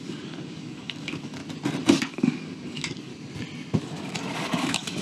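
Cardboard shipping box being handled and opened by hand: scattered scrapes, rustles and small knocks of cardboard and packing tape, with a longer rustle about four to five seconds in.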